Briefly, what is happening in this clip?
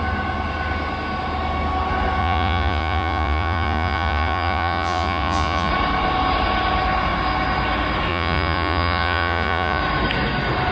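Class 66 diesel locomotive's two-stroke V12 engine running as it moves a slow rake of covered hopper wagons.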